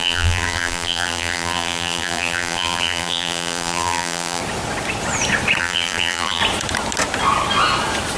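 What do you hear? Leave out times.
Birds chirping in repeated short bursts of calls from the roadside bush.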